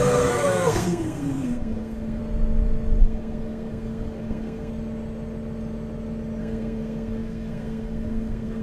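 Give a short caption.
Boom crane truck's engine and hydraulic pump running with a steady whine.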